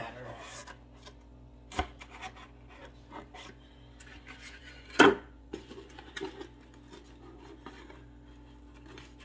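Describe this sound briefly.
Scissors and a utility knife cutting through a stiff paper mache hat box, with rasping, crunching and scattered clicks from the cardboard. Two sharp knocks stand out.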